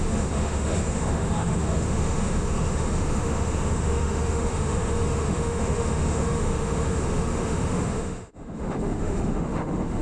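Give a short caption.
Sleeper bus engine running at cruising speed with steady road and wind noise, heard from inside the driver's cabin.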